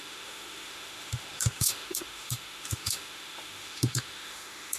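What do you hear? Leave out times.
Typing on a computer keyboard: irregular single keystrokes and short clusters of sharp clicks.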